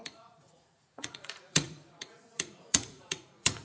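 Hammer blows on a chisel-like screwdriver set against the clutch assembly of a Honda Dax four-stroke mini engine, working the clutch loose. A run of sharp metallic strikes, about three a second, starts about a second in.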